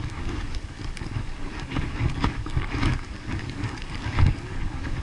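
Skis sliding over choppy, tracked-up snow, a steady scraping hiss with irregular louder scrapes and chatters as the edges bite, the loudest a little past halfway, under low wind rumble on the microphone.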